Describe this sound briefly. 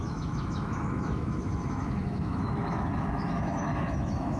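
Outdoor ambience.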